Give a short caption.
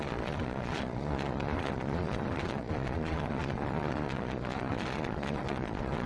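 Wind buffeting the microphone at the open door of a fast-moving passenger train, over the steady rumble of the coach running on the track.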